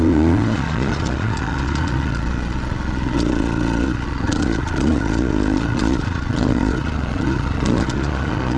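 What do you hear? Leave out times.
KTM 350 XC-F's single-cylinder four-stroke engine, through its FMF exhaust, being ridden off-road, revving up and falling back over and over as the throttle is worked, with scattered clicks and clatter.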